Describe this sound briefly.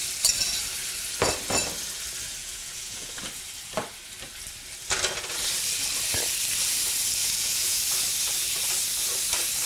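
Seasoned chicken pieces hitting hot oil in a non-stick frying pan and sizzling, with a few sharp knocks as they are scraped out of a glass bowl.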